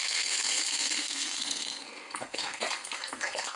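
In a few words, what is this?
dog food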